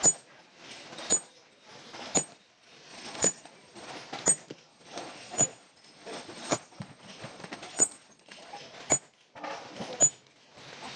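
Sledgehammer striking steel wedges set in a row of drilled holes in a boulder, splitting the rock: a steady series of sharp metallic clanks with a brief high ring, about one a second, eleven blows in all.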